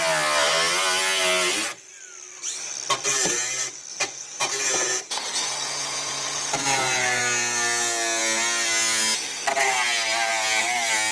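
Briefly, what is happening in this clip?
Milwaukee cordless angle grinder cutting through a rusted sheet-steel car floor pan, its motor whine dipping and rising in pitch as the disc bites into the metal.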